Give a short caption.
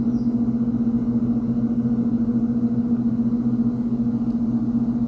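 A steady low hum on one pitch, with fainter overtones, unchanging throughout.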